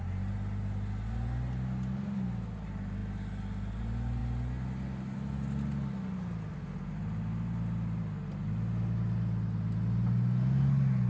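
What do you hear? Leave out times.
Lifted Jeep Cherokee's engine working at low revs as it crawls over rocks.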